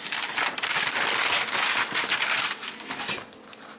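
Crinkling, rustling noise of crinkly material being handled close to the microphone, lasting about three seconds and stopping shortly before the end.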